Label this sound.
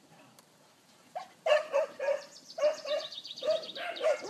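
dog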